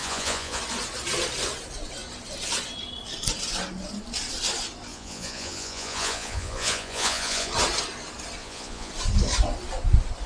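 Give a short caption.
Thin plastic carry bags rustling and crinkling in a run of short crackles as cooked food is packed into them and they are knotted shut.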